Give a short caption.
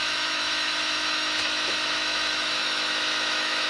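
Small electric lathe running steadily with a high motor whine, its pitch shifting slightly a few times, while a coarse sanding block rasps against the spinning balsa float body to shape it.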